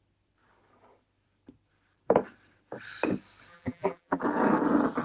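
A plastic squeeze tube of Svennes caviar spread being handled and slid across a tabletop: a few sharp knocks, then a rubbing scrape lasting about a second.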